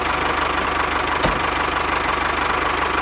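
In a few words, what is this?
rooster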